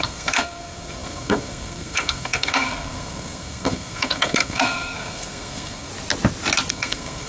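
Sharp mechanical clicks and small knocks in irregular clusters, from an HMV model 109 wind-up gramophone being handled. A few of the clicks have a faint brief ring.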